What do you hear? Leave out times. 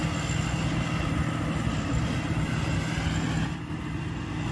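P. Charoen Phatthana rice combine harvester's engine running steadily under load as it cuts lodged rice.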